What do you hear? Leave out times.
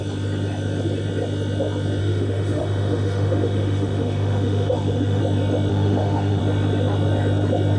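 Steady electric hum of fish-room aquarium pumps, with a fine gurgling and bubbling of water being pushed through the hoses to purge air from the siphon pipes, growing slowly louder.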